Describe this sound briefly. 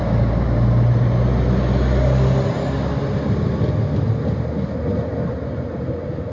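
Diesel multiple-unit passenger train pulling away from the platform: its engines rise in pitch and loudness as it accelerates.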